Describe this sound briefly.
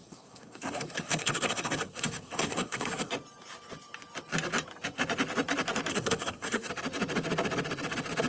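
Backsaw laid flat on the wood, sawing wooden plugs off flush in filled hinge screw holes: quick rasping strokes in runs, with a couple of short pauses.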